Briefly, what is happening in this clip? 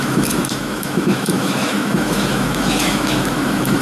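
Small, sharp metallic clicks at irregular intervals.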